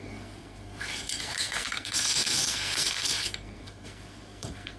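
Aerosol can of temporary spray-baste fabric adhesive: a few sharp metallic clicks and rattles, then a hiss of spraying for about a second and a half as the adhesive goes onto the quilt layers.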